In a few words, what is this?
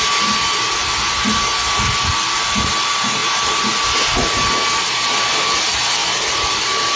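appliance motor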